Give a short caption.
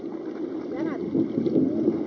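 Water sloshing and lapping around a camera held at the sea surface, a steady low churning.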